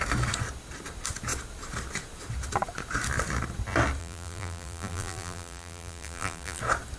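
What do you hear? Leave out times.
Handling noise from fingers turning a plastic rope tightener wrapped with kite rope: scattered small clicks and rubbing.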